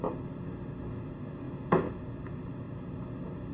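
Steady hiss and low hum of room noise, broken by two short clicks, the second louder.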